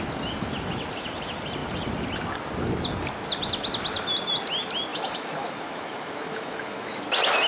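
Small songbirds chirping, with a quick trill in the middle. Near the end, a sudden run of crackling and rustling as dry twigs are snapped and broken off by hand.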